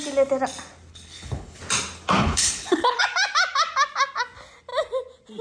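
Laughter: a quick run of high-pitched giggles, about five a second, starting about halfway through.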